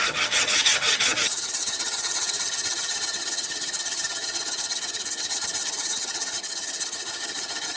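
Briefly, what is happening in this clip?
Abrasive pad rubbed by hand back and forth over a wet steel drawknife blade lubricated with water and oil soap, working pits out of the metal.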